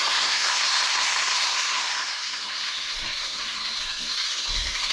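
Hot frying oil sizzling steadily from a freshly fried schnitzel, easing a little about two seconds in, with a few soft low bumps near the end.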